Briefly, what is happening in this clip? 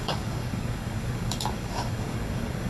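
Computer mouse clicking.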